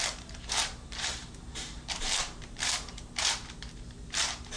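Plastic 3x7x7 cuboid twisty puzzle, modded from a Shengshou 7x7, being turned by hand: a string of short clacks as its layers snap round, about two a second.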